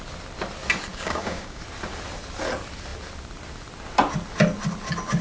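Soft rubbing and scraping of yarn and a wooden batten against the warp strings of a Cactus Flower loom as the weft is worked in. About four seconds in, a quick run of light wooden clicks and knocks, three or four a second.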